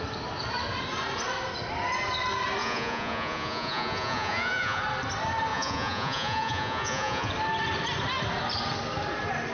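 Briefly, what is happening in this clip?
Basketball game on an indoor hardwood court: a ball bouncing repeatedly, with players' voices calling out, echoing in a large hall.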